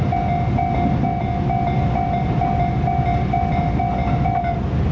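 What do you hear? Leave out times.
Level-crossing warning bell ringing in a steady repeating pattern as a JR Kyushu 787 series electric train passes close by. The passing train's wheel and running noise.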